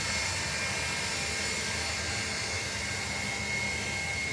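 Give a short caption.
Ilyushin Il-76 transport's turbofan engines running: a steady high whine of several tones over an even rush of jet noise.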